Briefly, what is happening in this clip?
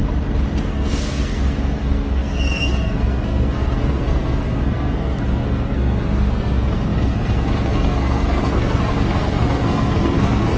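Diesel-hauled heritage passenger train running along the line: a steady low rumble of the train on the rails.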